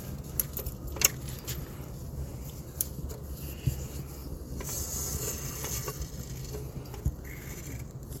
Sound effects > Other mechanisms, engines, machines
MECHMisc-Samsung Galaxy Smartphone, MCU Car Jack, Raise, Lower Nicholas Judy TDC
A car jack raising, then lower.
car, foley, jack, lower, Phone-recording, raise